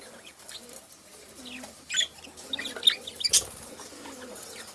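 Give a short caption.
Budgerigars chattering in an aviary: many quick, sharp chirps and squawks from a courting pair at a nest box, the male's display chatter.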